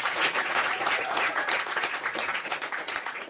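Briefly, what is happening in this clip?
Audience applauding.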